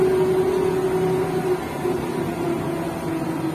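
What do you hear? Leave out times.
Škoda 15Tr trolleybus heard from inside the cabin while driving: a steady electric whine with a lower hum and road rumble.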